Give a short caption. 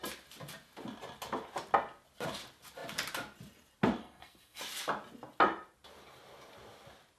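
Scattered sharp clicks and knocks of wood and metal hand tools being handled at a workbench, some with a short metallic ring.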